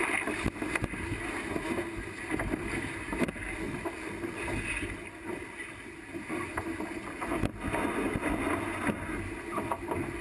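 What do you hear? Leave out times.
Sailboat driving hard through rough seas: a loud, constant rush of water and spray along the hull and over the deck, with wind buffeting the microphone and scattered short slaps of waves and spray striking the boat.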